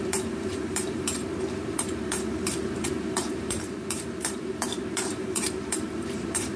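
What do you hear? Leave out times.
Oil sizzling in a steel kadai as peanuts, chana dal and mustard seeds fry, with a metal ladle scraping and stirring, over a steady hum.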